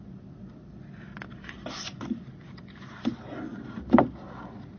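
A book's pages being turned and handled: paper rustling and scraping with a few light knocks, the loudest a sharp knock about four seconds in.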